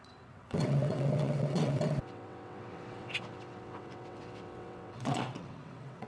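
Lavazza Deséa capsule coffee machine brewing into its milk jug: a loud rough mechanical noise for about a second and a half, then a steady pump hum for about three seconds, then a sharp clatter near the end.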